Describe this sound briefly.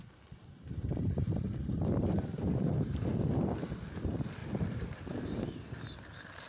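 Wind buffeting the microphone of a fast-moving camera.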